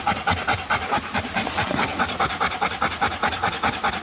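A dog panting rapidly and evenly, hard and out of breath after running a long chase.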